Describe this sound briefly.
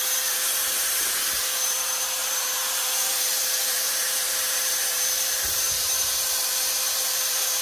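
Small high-speed electric power tool running steadily while cutting into the headlight assembly.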